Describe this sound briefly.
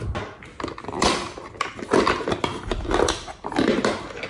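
Hands working slime and soft modeling clay, giving crackly, sticky handling sounds in two bouts with a quiet spell between them.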